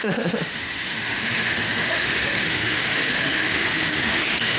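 Motorized Thomas & Friends TrackMaster toy trains running on plastic track: a steady whir of small battery motors and rattle of wheels on the track, growing gradually louder.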